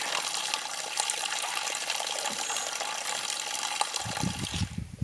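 A steady hiss of water that stops about four and a half seconds in. Irregular low thuds take over near the end.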